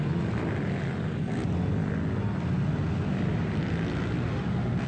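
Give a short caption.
Several pit bikes racing, their small four-stroke engines revving up and down continuously and overlapping as the riders accelerate and jump. The sound is loud and fills an indoor hall.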